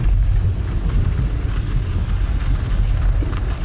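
Wind buffeting the microphone of a bike-mounted action camera as a bicycle rides along a packed-snow path, a steady uneven rumble, with faint light crackling from the tires on the snow.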